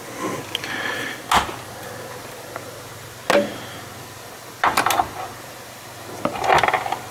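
Sharp plastic clicks from handling an Aputure Amaran LED video panel: single clicks about one and a half seconds in and two seconds later, as the panel's power switch is turned on, then two quick clusters of clicks as a DC power plug is fitted into the panel's input socket.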